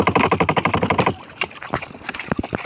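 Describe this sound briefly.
A wooden paddle pounded rapidly against the wooden hull of a bangka (outrigger boat).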